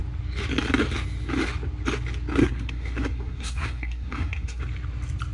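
A person chewing puffed, pork-skin-like barbecue snack pieces, with soft, irregular crunches that thin out toward the end. The pieces have gone slightly stale and lost some of their crispness.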